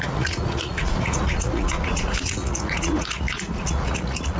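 A cat licking yogurt from a cup and its peeled-back lid: quick wet licking clicks, several a second.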